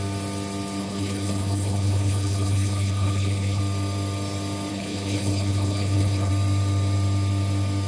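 CNC router spindle milling a plastic sheet: a loud, steady machine hum with a strong low drone and overtones, easing slightly about every four seconds as the cutter works along the sheet.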